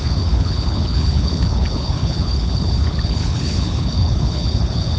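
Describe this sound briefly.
Night insects chirring in a steady, continuous high trill over a low background rumble, with a few faint clicks.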